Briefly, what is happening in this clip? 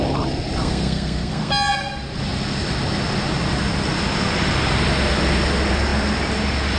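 Steady noise of rain and traffic on a wet road.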